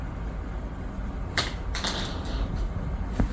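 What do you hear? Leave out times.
A few light taps and clicks as a baby crawls and handles a board book and small toys on a foam play mat, over a low, steady room hum.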